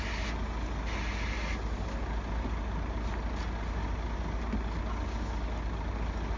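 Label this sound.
bus engine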